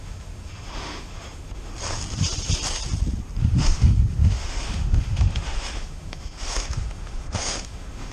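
Footsteps crunching through a thick layer of dry fallen leaves at a walking pace, about one step a second.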